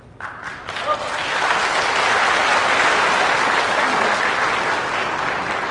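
Audience applause at a snooker match. It builds quickly from about a second in, then slowly eases off.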